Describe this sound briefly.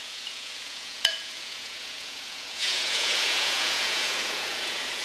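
Lion's mane mushroom pieces sizzling quietly in a hot, nearly dry pan, with small pops and one sharp click.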